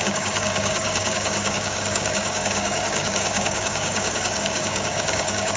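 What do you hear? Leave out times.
Watchmaker's lathe running steadily with its small cutter in the collet, the motor and spindle giving an even hum and whine.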